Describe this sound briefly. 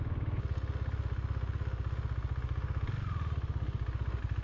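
Motorcycle engine running steadily at low speed, with an even, rapid firing pulse.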